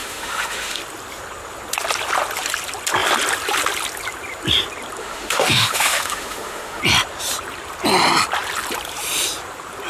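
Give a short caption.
River water splashing and dripping as hands sweep and dig through the shallows, in irregular separate splashes, with trickles as shellfish are lifted out of the water.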